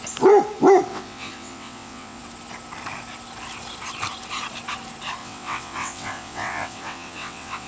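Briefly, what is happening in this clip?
A dog barking during rough play with other dogs.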